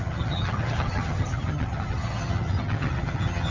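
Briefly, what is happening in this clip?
Heavy diesel earthmoving machinery at work: a steady low engine drone that dips briefly several times, with scattered clanks and rattles over it.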